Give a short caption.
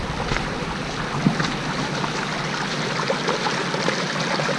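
Shallow stream running over rocks, a steady watery rush, with scattered footsteps crunching on stones and gravel.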